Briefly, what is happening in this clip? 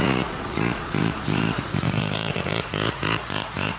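Arctic Cat Panther snowmobile's 303 rotary (Wankel) engine running under load as the sled is ridden, its pitch rising and falling with the throttle.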